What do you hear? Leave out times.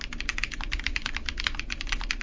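Typing on a gasket-mounted OwLab Mr Suit TKL mechanical keyboard with lubed Zaku switches, a POM plate with plate foam only, and GMK keycaps: a fast, continuous patter of keystrokes.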